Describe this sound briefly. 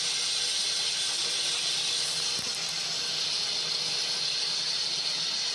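Amtrak passenger train's coaches rolling past at close range: a steady rushing hiss of wheels on the rails.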